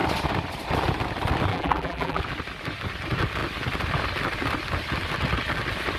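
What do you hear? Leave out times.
Mumbai suburban local train running at speed, heard from on board: a steady rumble of wheels on the rails with a rushing noise.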